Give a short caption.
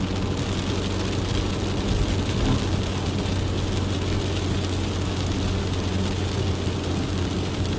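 Suzuki Jimny driving at a steady pace: an even engine drone with a constant hiss of tyre and road noise.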